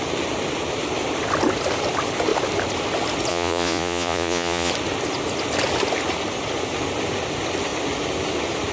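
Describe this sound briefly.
Steady rush of splashing water from a pond aerator, with a few short clicks and knocks scattered through it.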